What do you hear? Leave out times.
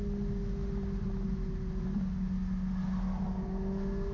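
Ferrari 458 Italia's V8 engine cruising at highway speed, heard from inside the cabin along with steady road noise. The engine note drifts up and down in pitch a few times as the throttle changes.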